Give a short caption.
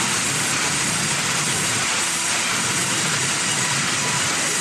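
Steady hissing noise of vertical band saws running and cutting timber, with a faint steady whine underneath.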